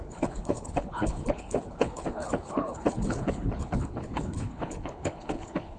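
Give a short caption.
Quick, even clacking of steady movement along a concrete sidewalk, with brief voice sounds now and then.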